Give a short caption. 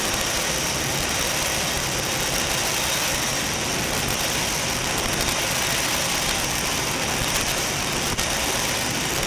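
Steady noise of a military transport plane in flight, heard from inside the cargo hold: engine drone and air rushing past the open paratroop door, with a faint high engine whine.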